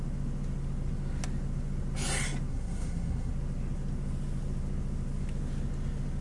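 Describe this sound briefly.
Steady low hum and rumble of a car's engine running, heard from inside the cabin.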